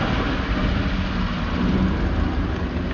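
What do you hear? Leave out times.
Chevrolet Silverado pickup driving over the camera with its engine running low.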